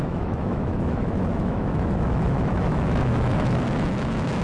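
Atlas V rocket's RD-180 main engine in powered ascent, heard from the ground as a steady, low, noisy rumble.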